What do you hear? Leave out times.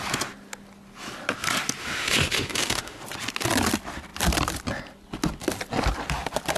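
Birch bark being peeled and torn away from a birch trunk in sheets: crackling, crinkling and tearing in several spells with short pauses.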